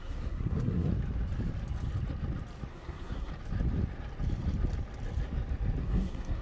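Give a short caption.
Wind buffeting the action camera's microphone on a small boat on open water, a loud gusting rumble.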